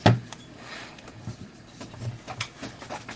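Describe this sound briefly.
Spring-loaded desoldering pump (solder sucker) fired against a circuit board.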